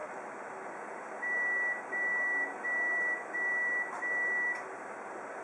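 Konica Minolta bizhub colour copier running with a steady mechanical whirr while it processes a copy. About a second in, five long, evenly spaced high beeps sound.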